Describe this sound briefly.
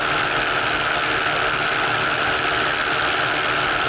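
Ultralight trike's engine and propeller running steadily in level flight, with no change in pitch or level.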